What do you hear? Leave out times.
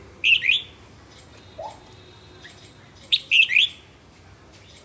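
Red-whiskered bulbul calling.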